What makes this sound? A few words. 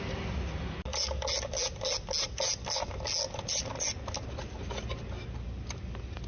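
ratchet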